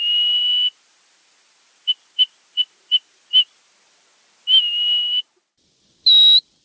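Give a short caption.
Double-banded courser calling.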